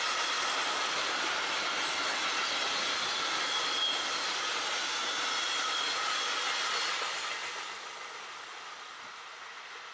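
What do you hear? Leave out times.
Long freight train of open high-sided wagons passing close by: a steady rush and clatter of wheels on rail.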